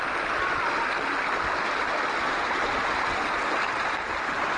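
Shallow stream running and splashing over mossy rock steps in small cascades, a steady rushing of water.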